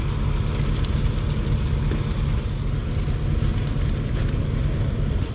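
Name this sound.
concrete truck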